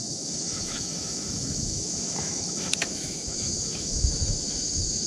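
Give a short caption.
A steady, high-pitched insect chorus.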